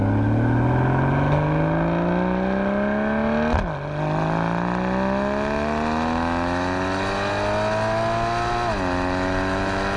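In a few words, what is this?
car engine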